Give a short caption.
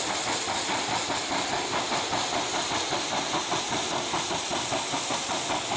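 Two steam locomotives double-heading a passenger train, working hard as they approach, with rapid, even exhaust beats and hissing steam.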